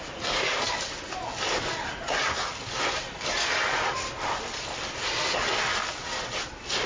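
Spoon stirring stiff, oat-filled cookie dough by hand in a mixing bowl: faint, irregular scraping swishes through the dough, about one a second.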